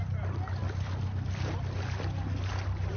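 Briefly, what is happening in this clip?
Distant voices talking and calling over a steady low rumble.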